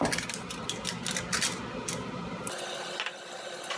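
Aluminum foil crinkling and crackling with quick clicks as a small foil piece is handled and pressed down onto a plastic pickguard, the clicks busiest in the first two and a half seconds.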